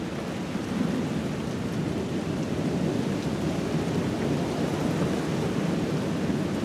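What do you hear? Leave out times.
Heavy rain falling steadily in a thunderstorm.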